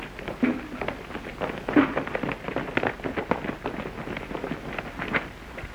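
Hurried footsteps: a quick, irregular run of steps that stops about five seconds in.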